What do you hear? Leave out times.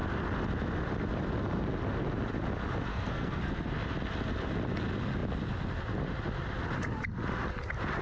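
Kugoo G-Booster electric scooter riding on a tarmac street: a steady rumble of tyre on road.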